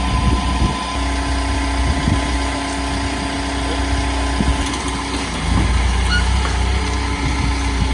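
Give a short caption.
An engine idling steadily while hydraulics lower and fold the elevator of a sugar beet cleaner-loader.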